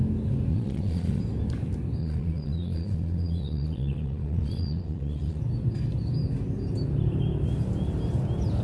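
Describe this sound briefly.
Outdoor garden ambience.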